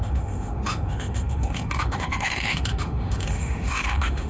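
Felt-tip marker scratching around a 19 mm hole in a circle template onto sheet steel, marking a hole to be drilled: three short scratchy strokes, the longest about one and a half seconds in.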